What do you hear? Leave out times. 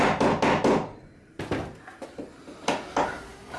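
Hand tool striking the wall: a few sharp knocks.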